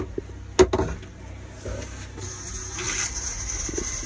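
A single sharp knock about a second in, then water starts running from a small sink faucet into the basin about two and a half seconds in and keeps running steadily.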